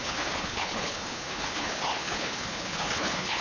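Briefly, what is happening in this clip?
Water gushing up and spilling over the rim of a vessel, a steady rushing splash with scattered ticks and drips.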